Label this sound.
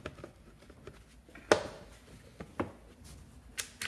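ratchet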